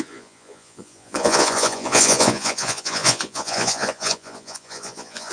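Rummaging through a box of small hardware and packets: irregular rustling with light clicks and knocks, starting about a second in.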